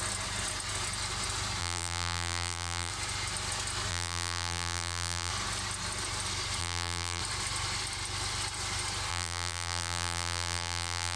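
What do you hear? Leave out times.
IMT 539 tractor's three-cylinder diesel running steadily under load while its PTO-driven Kuhn mower cuts tall grass, with a constant engine drone under the whir and rattle of the mower.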